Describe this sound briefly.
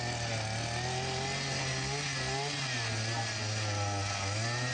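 Two-stroke gasoline earth auger running under load as it bores into hard, dry soil. Its engine speed falls and recovers again and again as the bit bites into the ground.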